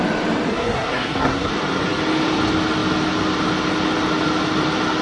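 Electric radiator cooling fan running steadily, a constant whir with a steady hum. It is being kept on by a heat-triggered switch that has not yet cooled down.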